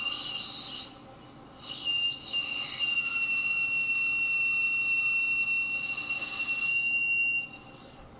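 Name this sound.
lathe cutting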